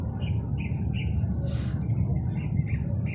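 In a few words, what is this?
bird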